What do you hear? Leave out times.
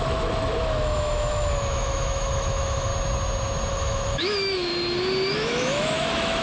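Electric ducted fan of an Avanti V3 RC jet, heard close up from on board: a few short wavering throttle blips early on.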